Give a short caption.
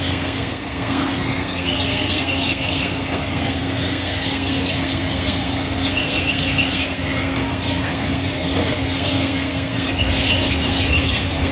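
Outdoor ambience with a steady low hum.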